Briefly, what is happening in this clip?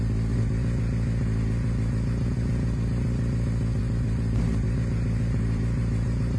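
2024 Kawasaki Ninja ZX-6R's 636 cc inline-four running steadily at idle through a Yoshimura AT2 slip-on exhaust.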